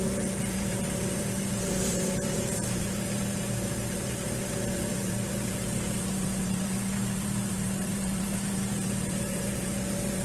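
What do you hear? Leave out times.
JCB telehandler's diesel engine running steadily at low revs, heard from inside the cab as the machine crawls along under load, towing a caravan.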